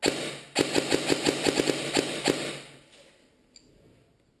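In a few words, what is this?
airsoft rifle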